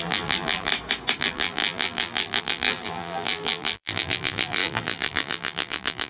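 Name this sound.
hammer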